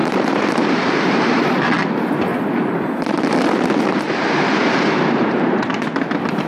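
Fireworks display with shells going off in rapid succession, bangs and crackling running together without a break, and a burst of fast crackles near the end.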